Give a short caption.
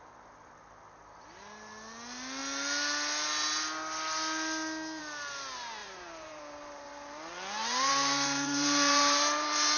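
Electric motor and propeller of an RC paramotor in flight.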